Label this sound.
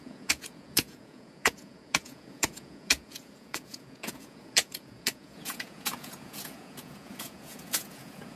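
clicking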